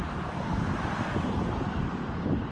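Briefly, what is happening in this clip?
Road traffic.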